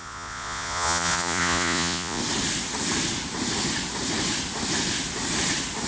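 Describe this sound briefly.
Trenitalia Intercity train passing along the platform: the noise builds as it approaches.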